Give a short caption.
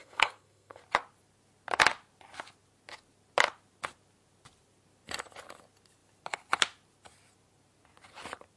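Painted wooden puzzle pieces clacking and knocking as they are picked up and set into the slots of a wooden tray board: irregular sharp wooden knocks, some single and some in quick clusters.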